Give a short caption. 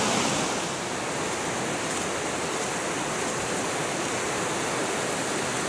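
Fast-flowing stream rushing over rocks in white water.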